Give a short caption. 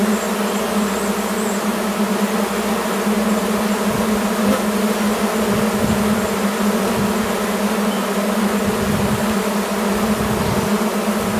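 Many honey bees buzzing in a steady, dense hum as they swarm over a feeder.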